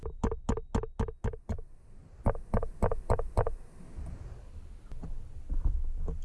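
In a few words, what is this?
hand tools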